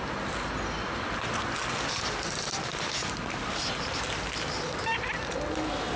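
Light rustling and ticking of steps on dry leaves and gravel, with a short cat meow about five seconds in.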